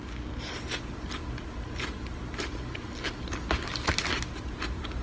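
A bite taken from a sandwich, then faint close-up chewing with scattered soft crunches and small mouth clicks, a few bunched together near the end.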